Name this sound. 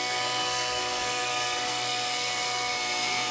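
RC helicopter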